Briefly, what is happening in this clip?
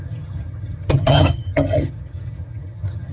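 Kitchenware being handled on a wooden counter.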